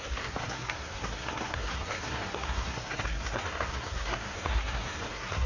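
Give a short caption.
Large fire burning a truck and roadside vegetation: a steady crackle with frequent sharp pops and snaps over a low rumble.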